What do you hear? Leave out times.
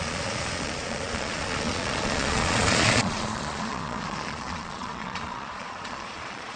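Cars driving through a flooded ford, their tyres throwing up a rushing splash of water.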